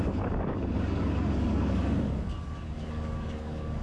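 Engine of a Hydra-Terra amphibious tour vehicle running steadily while it is under way on the water, with wind on the microphone. About halfway through the low rumble eases a little, leaving a steadier hum.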